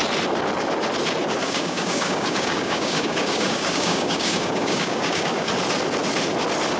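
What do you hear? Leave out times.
Steam-hauled train running at speed behind the class 52 locomotive 52 1360-8, heard from a carriage window.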